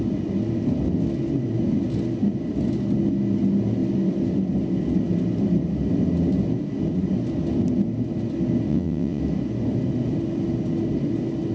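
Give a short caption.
Running noise inside a CAF AM-class electric commuter train under way.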